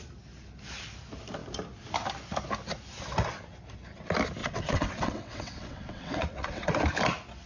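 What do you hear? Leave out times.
Toy vehicles being handled: plastic parts of a transforming toy ambulance click and snap as it is folded, with many sharp taps and knocks.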